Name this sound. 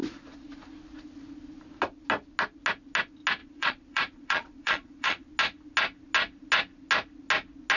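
hammer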